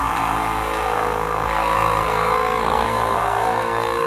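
Countertop electric vacuum sealer's pump running steadily, drawing the air out of a bag.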